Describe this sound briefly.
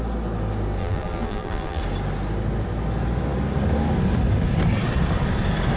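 Car pulling away from a standstill and driving across a level crossing.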